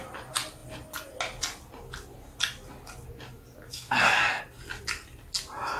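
A person eating instant noodles: small wet clicks and smacks of chewing throughout, a loud slurp of noodles about three and a half seconds in, and a shorter one near the end.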